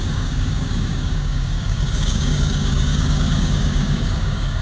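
Off-road vehicle engine running steadily at low revs on a rock-crawling trail, a low, even hum with no revving.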